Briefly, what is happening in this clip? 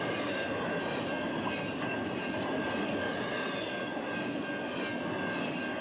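Loaded double-stack intermodal container cars rolling past close by, with a steady rumble and clatter of wheels on rail.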